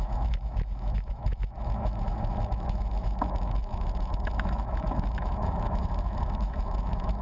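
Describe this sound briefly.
Steady rumble of wind buffeting the microphone and road noise from a bicycle rolling along at speed, with faint scattered clicks.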